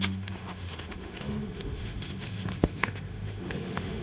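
Hands handling a Louis Vuitton Emilie wallet: soft rustling and a few light clicks, the sharpest about two and a half seconds in. A steady low hum runs underneath, fading about halfway through.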